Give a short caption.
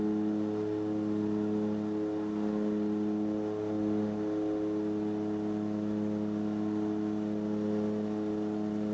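A de Havilland Canada DHC-6 Twin Otter's two PT6A turboprop engines and propellers running at climb power just after take-off, heard from inside the cabin. Steady propeller drone with several pitched tones.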